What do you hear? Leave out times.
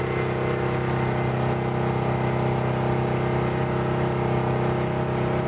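Briggs & Stratton model NP single-cylinder engine running steadily, driving a Farmaster 600-watt generator.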